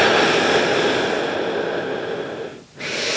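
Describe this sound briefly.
A person taking slow, deep, audible breaths in a yoga pose, each breath a long airy rush of air.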